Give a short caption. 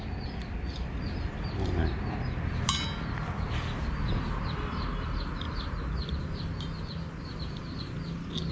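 Scattered small metallic clinks and clicks as nylon trimmer line is threaded through and tied onto a brush cutter's metal blade and cutter head, over a steady low background hum.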